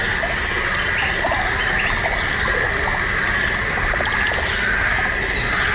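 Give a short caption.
Night-time bush ambience.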